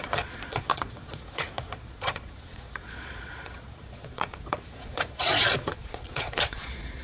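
Paper and scissors being handled at a craft table: scattered sharp clicks and taps, then a brief rustle of paper rubbing across the surface about five seconds in, followed by another sharp click.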